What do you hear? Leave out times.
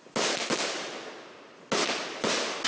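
Aerial fireworks firing shot after shot.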